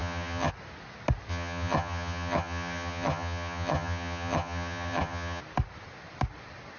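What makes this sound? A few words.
knocking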